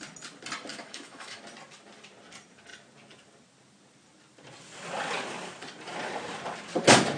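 A dog's claws scratching and scrabbling as it climbs a fence: quick small clicks at first, a short pause, then louder scraping and rustling with one sharp knock about three-quarters of the way through.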